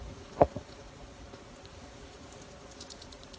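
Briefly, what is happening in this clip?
A pair of eclectus parrots making quick, light clicking sounds in two short runs.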